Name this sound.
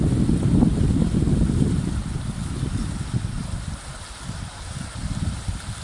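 wind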